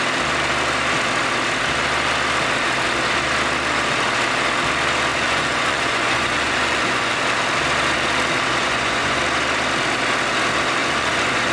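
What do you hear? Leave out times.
Terraplane TD38 (Dongfeng) tractor's engine running steadily as the tractor drives along.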